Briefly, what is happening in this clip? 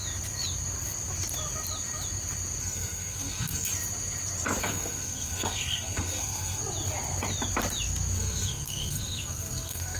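Steady high-pitched insect trilling from crickets or cicadas.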